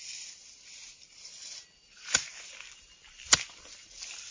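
A long-handled tool chopping into the base of a lemongrass clump: two sharp strikes about a second apart, near the middle and toward the end. Before them there is a rustle of grass leaves.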